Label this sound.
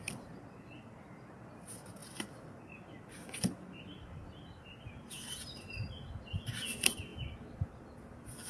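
cards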